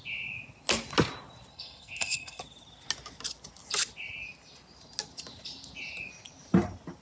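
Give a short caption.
Traditional longbow shooting.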